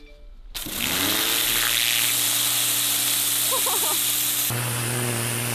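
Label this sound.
pressure washer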